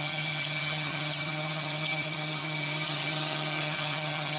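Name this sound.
CNC router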